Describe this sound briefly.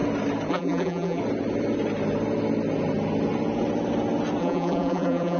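Diesel engine of a JCB 3DX backhoe loader running steadily under load as it works the backhoe.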